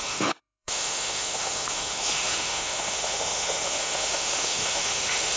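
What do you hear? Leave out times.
Thattai dough discs deep-frying in hot oil.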